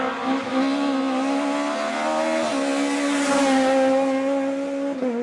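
Rally car engine at high revs as the car drives past flat out. The engine note stays steady, steps up slightly about two and a half seconds in and dips near the end. Tyre and rushing noise swell to a peak as the car goes by, about three and a half seconds in.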